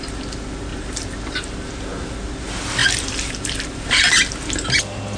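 Small amount of sake poured over raw peeled shrimp in a glass bowl, then the wet shrimp stirred. The result is a few soft wet splashes and squelches, the loudest about three and a half seconds in.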